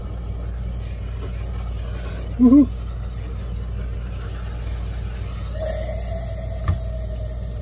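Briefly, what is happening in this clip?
Russian military survival match burning after being struck, a faint steady hiss.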